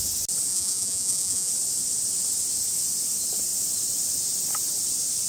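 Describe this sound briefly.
Steady, high-pitched chorus of summer cicadas shrilling without a break, with a few faint ticks and rustles beneath it.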